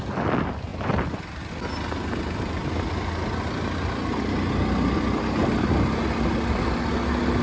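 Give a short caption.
Motorcycle riding along a road: engine running steadily under a continuous rumble of wind on the microphone, with surrounding traffic.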